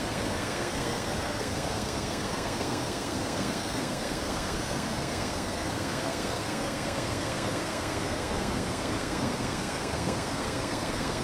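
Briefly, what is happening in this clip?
Gundichaghai waterfall on the Musala river, a heavy torrent plunging over rock into its pool: a loud, steady rush of falling water with a deep rumble beneath.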